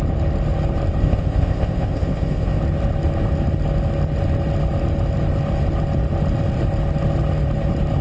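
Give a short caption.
Yamaha Fazer 250's single-cylinder engine running steadily at a constant cruise, with wind rush over the bike-mounted camera.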